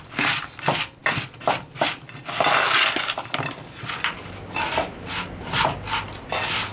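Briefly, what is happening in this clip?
Spoon stirring and scraping in a metal bowl, mixing chopped nuts coated in honey: a dense run of irregular scrapes and clinks of the spoon against the bowl.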